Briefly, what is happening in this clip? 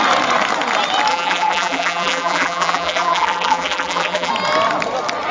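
Many young players' voices shouting and calling across a baseball field, overlapping one another without pause, with scattered short sharp clicks among them.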